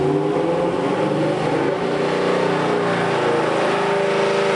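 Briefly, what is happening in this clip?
Ford 408 Windsor stroker V8 making a full-throttle engine-dyno pull, heard outside through tall vertical exhaust stacks.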